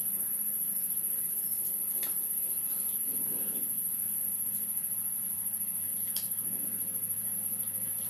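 Crickets chirring steadily in the background, with a few faint sharp snips and clicks of scissors cutting snakehead fish flesh.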